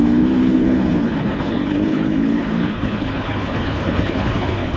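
Husqvarna TX 300 two-stroke dirt bike engine running while being ridden. Its pitch holds steady for about a second, turns rough and uneven, steadies briefly near the middle and turns rough again as the throttle is worked on and off.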